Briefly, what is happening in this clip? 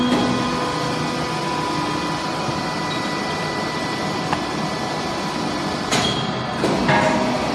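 Household waste baler running with a steady mechanical hum from its motor, while its press plate works down on the load.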